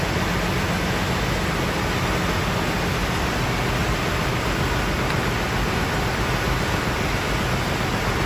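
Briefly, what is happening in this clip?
Steady machinery noise of a ship's machinery space: a dense, unchanging hum with low steady tones.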